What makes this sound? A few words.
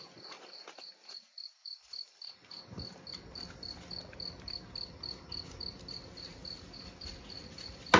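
insects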